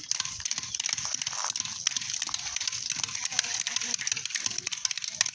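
Several people beating dried shea nuts spread on the ground with wooden sticks, cracking the shells: a dense, irregular stream of sharp knocks and cracks.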